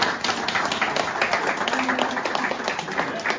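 A small group applauding: many hands clapping at once, dense and irregular, without a break.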